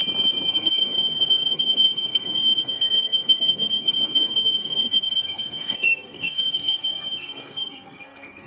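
Railway carriage wheels squealing on a curved track, several steady high whistling tones over the rumble and rattle of the moving carriages. About five and a half seconds in, the squeal shifts to higher tones.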